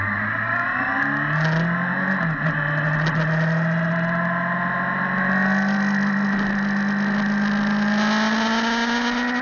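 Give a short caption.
Motorcycle engine heard from on board while riding.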